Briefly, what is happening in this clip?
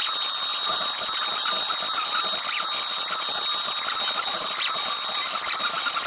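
CNC Shark router V-carving wood: a steady high whine over cutting noise.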